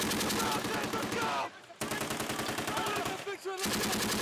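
Turret-mounted belt-fed machine gun firing long bursts of automatic fire: three sustained bursts, broken by two short pauses.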